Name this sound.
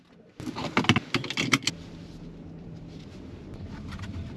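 car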